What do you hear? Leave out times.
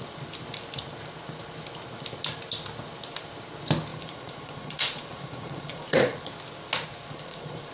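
Wood fire in a fireplace crackling, with irregular sharp pops and snaps.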